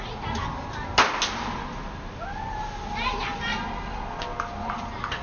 A group of kids throwing bang snaps in the street celebrating Year of the Dog.
Street sounds in Chinatown, NYC.
Zoom H6